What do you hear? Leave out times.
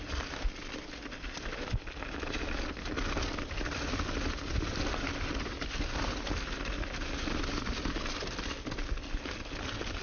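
Mountain bike descending a dry, leaf-covered forest trail: the tyres crackle steadily through fallen leaves, with wind on the camera microphone and a couple of sharp knocks as the bike hits roots or bumps.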